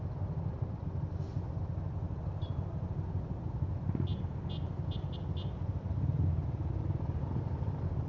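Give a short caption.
Kymco Downtown 350i scooter's single-cylinder engine under way.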